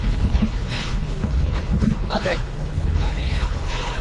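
Wind buffeting the microphone in a steady low rumble, with brief snatches of people talking nearby.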